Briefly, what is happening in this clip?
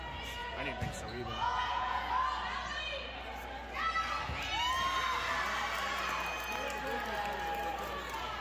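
Many high-pitched girls' voices calling and shouting over one another in a large, echoing gym during a volleyball rally.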